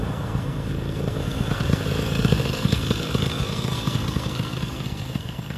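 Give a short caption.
Paramotor's single-cylinder two-stroke engine running at low throttle as the pilot comes in to land.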